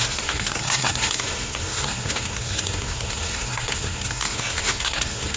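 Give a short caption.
Irregular crackling and rustling of dry leaf litter and brush under a person's feet, with a wool blanket and cord being handled.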